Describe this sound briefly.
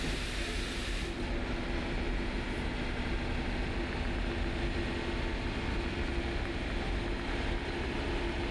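2ES4K DC electric locomotive standing with its auxiliary machinery running.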